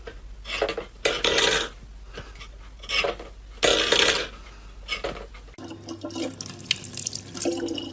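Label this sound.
tap water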